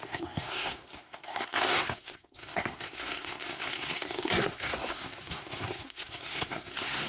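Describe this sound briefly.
A padded mailer being cut open and its contents unwrapped by hand. Packaging crinkles and rustles irregularly throughout, with several sharper tearing sounds.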